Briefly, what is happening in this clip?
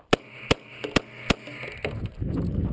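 9mm EAA/Tanfoglio Witness pistol firing eight shots as four quick pairs, two on each target, during a practical-shooting stage. After the last pair comes a steady low rushing noise.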